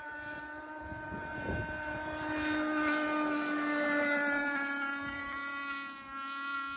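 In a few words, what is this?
RC boat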